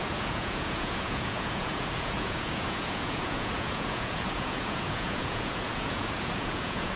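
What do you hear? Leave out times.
Steady rushing water, a constant even roar like a waterfall or rapids, unchanging throughout.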